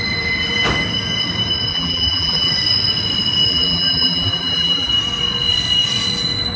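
Freight train's covered hopper wagons rolling past on a curve, their wheels squealing in several high steady tones over a low rumble. One sharp clank about a second in.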